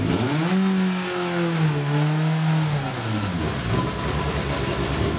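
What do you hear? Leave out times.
Rally car engine running at changing revs.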